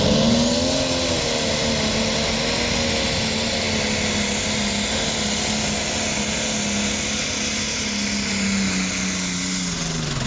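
Turbocharged diesel pulling tractor running flat out under load as it drags the sled, a steady high engine note with a loud rush and whine over it. Near the end the engine note falls away as the pull comes to an end.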